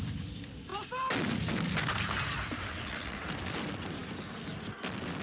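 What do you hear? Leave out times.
Gunfire and explosions in battle.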